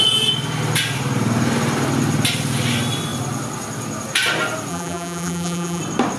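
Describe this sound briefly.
Metal spatula knocking and scraping against a steel wok as stir-fried noodles are served onto a plate: a handful of sharp clacks.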